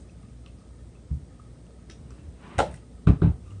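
Plastic toy cup and water bottle being handled, giving a few short knocks, the loudest pair near the end as the bottle is set down on a shelf.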